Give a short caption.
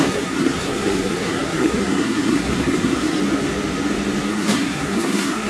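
Steady electrical hum of a high-frequency PVC welding machine running.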